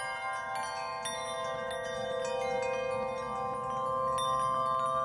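Chiming, bell-like tones struck at irregular moments over a steady held chord, getting gradually louder.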